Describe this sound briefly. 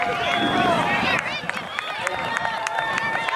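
Overlapping shouts and calls from spectators and players at a youth soccer match, several voices at once with no single clear speaker.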